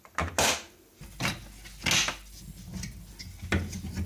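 Latches of a Hitachi HIT-System plastic case being snapped shut: a few sharp plastic clicks in the first second, then scattered single knocks over a low handling rumble.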